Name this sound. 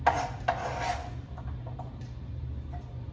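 kitchen knife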